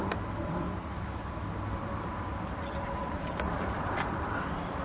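Steady low background rumble with a few faint clicks and ticks scattered through it.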